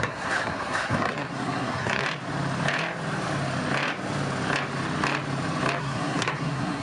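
Scania truck's diesel engine with loud exhaust pipes, running and revved repeatedly in short throttle blips that send out black smoke.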